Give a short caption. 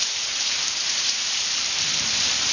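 Heavy tropical-storm rain pouring steadily, a dense, even hiss of drops on surfaces.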